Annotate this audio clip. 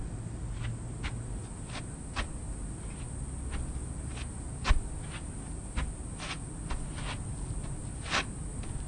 Sandy Footsteps and scrapes
Walking sounds through sand
feet, foot, footstep, footsteps, sand, step, steps, walk, walking